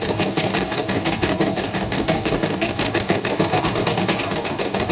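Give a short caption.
CNY portable embroidery machine stitching a fill design, its needle going at a fast, steady rhythm. It runs smoothly ("lancar") on a newly replaced presser foot.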